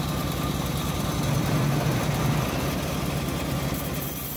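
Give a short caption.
Homemade engine-driven bandsaw mill running steadily under load as its blade rips a hard johar log lengthwise.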